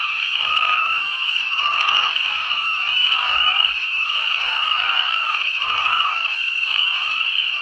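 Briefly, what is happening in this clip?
A chorus of spadefoot toads.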